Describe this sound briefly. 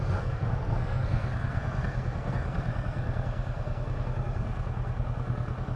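Kawasaki Versys 650's parallel-twin engine idling steadily with a fast, even throb.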